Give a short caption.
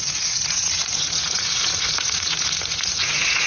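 Steak frying in butter in a stainless steel pan: a steady, dense sizzling hiss.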